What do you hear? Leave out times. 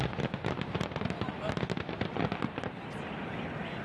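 A dense barrage of aerial firework shells bursting, many bangs and crackles overlapping.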